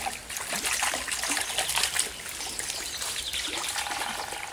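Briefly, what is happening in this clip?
Small hooked brown trout splashing and thrashing at the surface of a shallow stream as it is played on the line toward the net.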